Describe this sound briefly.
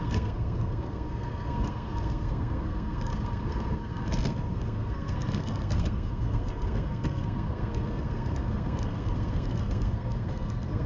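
Wind rushing over the microphone and road noise from a moving bicycle, with scattered small clicks.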